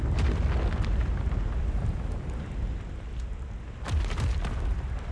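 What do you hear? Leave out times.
Volcanic fissure eruption with lava fountaining.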